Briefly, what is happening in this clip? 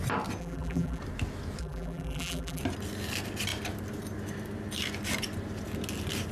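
Irregular clinks and knocks of kitchen utensils, dishes and containers being handled during food preparation, over a steady low hum.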